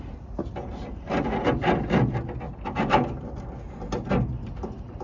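Irregular knocks, clunks and scraping of metal parts being handled at a car's brake caliper, in a few short bunches, the loudest about a second or two in.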